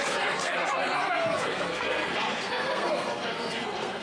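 Indistinct chatter of rugby players on the pitch, faint and distant through the pitchside microphones, with no commentary over it.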